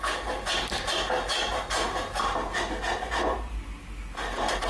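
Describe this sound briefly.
Small palm plane shaving the sawn side of a padauk guitar headstock, in a quick series of short cutting strokes, to true the edge straight and square.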